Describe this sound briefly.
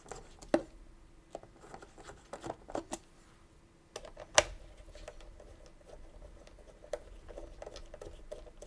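A small Phillips screwdriver undoing the housing screws of a floppy disc delay unit: scattered light clicks and short scrapes of the screwdriver working in the screw heads.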